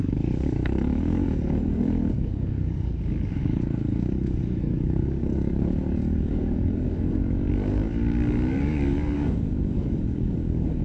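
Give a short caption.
Honda 450 motocross bike's single-cylinder four-stroke engine being ridden hard, revving up and down repeatedly as the throttle is worked, loud throughout, with occasional sharp clicks and clatter.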